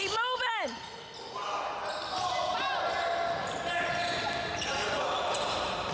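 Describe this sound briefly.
Basketball shoes squeaking on a hardwood gym floor in about six short bursts of squeals, over a steady background of spectators' voices in a large hall.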